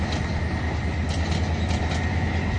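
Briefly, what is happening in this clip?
Diesel-hauled passenger train running past at a distance.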